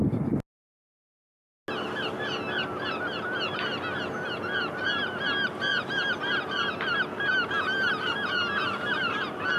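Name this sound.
bird flock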